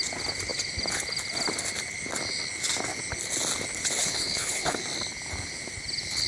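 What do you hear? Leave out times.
Footsteps crunching and rustling through dry grass and brush at an irregular walking pace. Insects sing over them.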